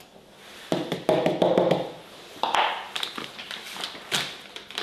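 Flour being emptied from a plastic measuring container into a stainless steel mixing bowl, with taps on the bowl that set it ringing briefly about a second in. A paper flour bag is then handled, giving sharp clicks and a crinkling rustle.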